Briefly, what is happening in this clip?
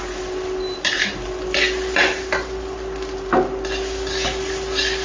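Metal spatula stirring and scraping fried rice in a steel wok, with frequent clicks against the pan and a light sizzle.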